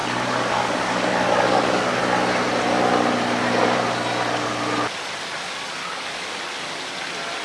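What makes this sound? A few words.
pouring water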